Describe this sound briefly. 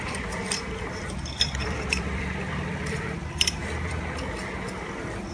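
Motors of a homemade CNC painting machine whirring and clicking as the gantry carries the brush across the board.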